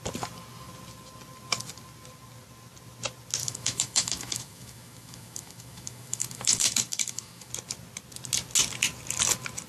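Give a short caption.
Plastic juice bottles being handled and moved on a table: irregular clusters of light clicks and scrapes.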